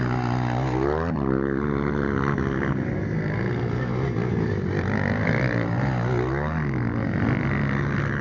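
230 cc motocross bike engines racing on the track, revving up and down. The throttle drops off and picks back up about a second in, and again about two seconds before the end.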